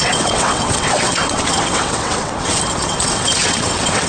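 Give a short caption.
Two dogs, one a golden retriever, rough-playing on dry leaf litter: paws and bodies scuffling and rustling through the leaves in quick irregular bursts, with short dog vocalisations.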